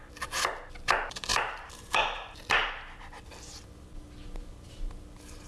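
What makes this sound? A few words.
vegetable peeler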